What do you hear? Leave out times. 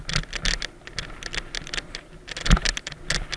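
Mountain bike clattering down dirt singletrack.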